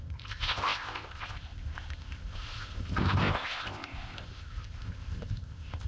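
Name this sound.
fish splashing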